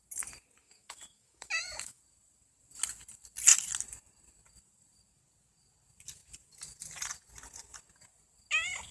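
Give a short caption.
Cat meowing several times in short, pitch-bending calls, between bursts of hiss-like noise.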